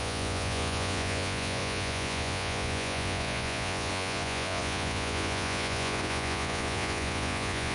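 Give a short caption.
Heavy rain falling in a steady downpour, hissing on a wet street and pouring off roof edges.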